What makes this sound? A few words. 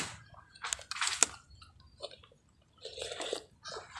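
eating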